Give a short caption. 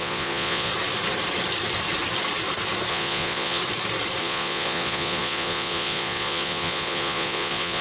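Tilapia fish curry sizzling in a nonstick pan: a steady, even hiss.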